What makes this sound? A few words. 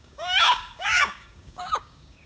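chicken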